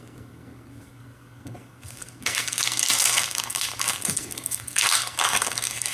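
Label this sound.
card pack wrapper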